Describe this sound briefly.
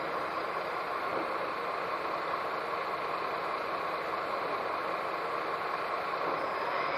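Mercedes-chassis Dennis Eagle Olympus bin lorry running steadily with a held whine.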